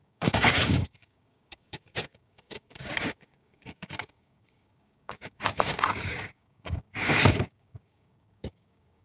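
Intermittent rustling and scraping: four short noisy bursts, each up to about a second long, with small clicks between them.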